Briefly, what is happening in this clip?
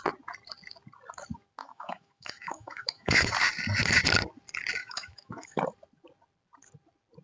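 People eating chicken curry and lemon rice by hand: scattered wet chewing and smacking sounds.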